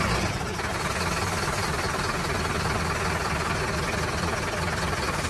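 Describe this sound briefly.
A small motor running steadily.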